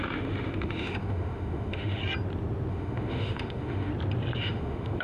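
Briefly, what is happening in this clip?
A few light scraping strokes of a small hand-held sharpener drawn along a hatchet's steel edge.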